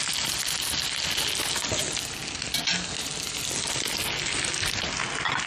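Food sizzling steadily in a frying pan, with a few sharp clinks of utensils and dishes, the loudest about two and a half seconds in.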